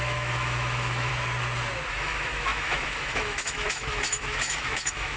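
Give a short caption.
Backhoe loader's diesel engine running steadily as the machine travels, heard from inside the cab. A steady low drone comes and goes.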